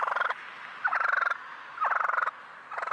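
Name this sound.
turkey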